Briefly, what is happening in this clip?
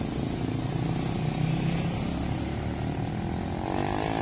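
Motor scooters and small motorcycles riding past, their engines running.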